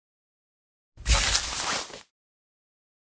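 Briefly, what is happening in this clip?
A tomato being cut into wedges on a wooden cutting board: two separate bursts of wet slicing sound.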